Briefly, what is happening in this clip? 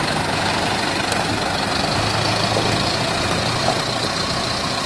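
Comil Piá microbus's diesel engine running as the bus drives and pulls away, its sound slowly fading.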